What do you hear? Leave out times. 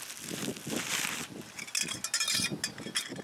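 Metal tripod-grill leg tubes, held together by an elastic shock cord, clinking and knocking as their sections are pulled out and slotted end to end: an irregular run of sharp clicks.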